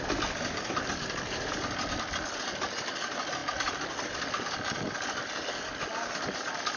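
Boat engine running steadily, with a constant rush of wind and water noise.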